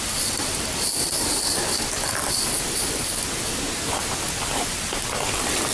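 A plastic bag of costume jewelry rustling faintly as a hand rummages through it, with a few light clinks of metal and beads. The rustling comes in two short stretches, about a second in and again near the end.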